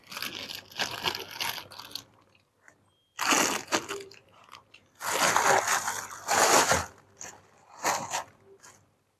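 Thin plastic food bags crinkling in several separate bursts as they are handled, with chewing picked up close on a clip-on microphone.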